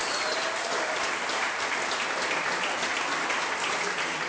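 A crowd of people applauding, many hands clapping steadily.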